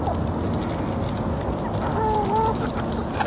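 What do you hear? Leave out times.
Hens clucking faintly as they feed.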